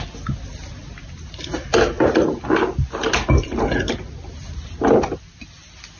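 Soft clatter from handling painting tools at the palette: a run of light taps and knocks in the middle, then one more about five seconds in.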